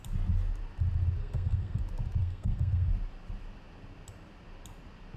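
A few scattered light clicks from a computer mouse and keyboard being worked, over low, uneven desk thuds that fade out about three seconds in.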